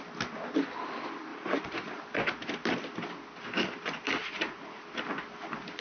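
Small plastic parts being handled and fitted onto a model plane's tail: irregular light clicks and taps, the sharpest about two seconds in.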